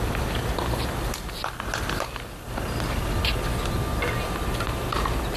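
Four sharp knocks of tennis balls in quick succession about one and a half seconds in, over a steady low rumble.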